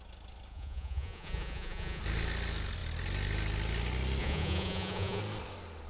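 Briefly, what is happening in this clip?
1965 Volkswagen Type 2 bus's air-cooled 1600cc flat-four engine idling steadily.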